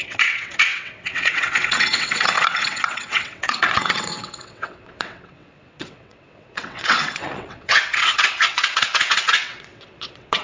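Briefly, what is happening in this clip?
Small beads rattling in small clear plastic cups and spilling into a glass bowl, with the plastic cups clicking and tapping against the glass.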